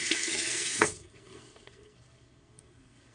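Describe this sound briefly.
A J.A. Henckels straight razor scraping through lathered beard stubble in many short strokes, a few of them longer.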